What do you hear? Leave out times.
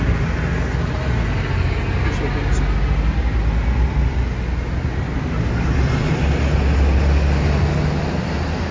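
Street ambience: a steady low rumble of traffic and wind buffeting the microphone, with faint voices in the background.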